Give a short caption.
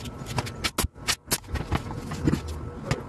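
Sharp wooden knocks and clacks of timber strips being set down and tapped onto a plywood panel.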